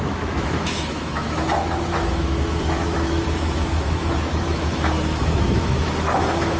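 Heavy diesel earthmoving machinery running steadily, with a held whine over the engine drone and irregular metallic clanks and scrapes of rock being pushed or dumped.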